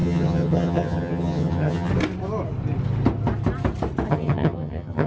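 A cleaver chopping meat on a cutting board in quick, even strokes, about four a second, starting a little past the middle.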